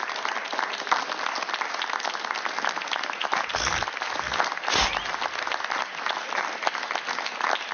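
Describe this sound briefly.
Studio audience applauding in a steady, dense clatter of claps.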